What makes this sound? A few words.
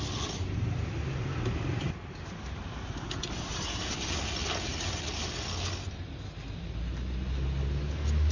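ice shaver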